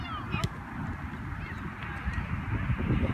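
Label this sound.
honking calls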